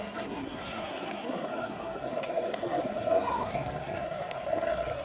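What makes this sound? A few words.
crowd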